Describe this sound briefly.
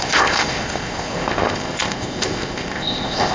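Irregular clicks and light knocks of a fishing reel and rod being handled as a lure is reeled up out of the water.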